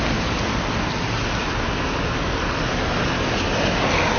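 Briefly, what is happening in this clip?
Road traffic on a rain-wet road: a steady rumble of engines with the hiss of tyres on wet tarmac, swelling several times as vehicles pass close by.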